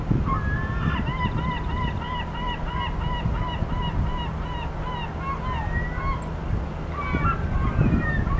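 Gull calling: a long run of short, repeated yelping notes, several a second, with a few scattered calls before and after. A steady low rumble runs underneath.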